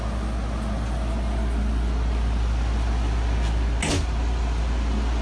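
A steady low rumble, with one sharp knock about three and a half seconds in.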